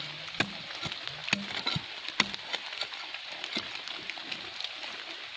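A pointed metal digging tool knocks and scrapes irregularly into hard soil around a buried earthenware jar, over a steady hiss.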